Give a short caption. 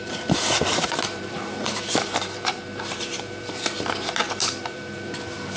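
A folded paper instruction leaflet rustling and crinkling as gloved hands unfold and handle it, with irregular sharp crackles.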